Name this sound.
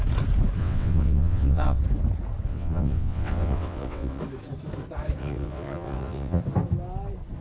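wind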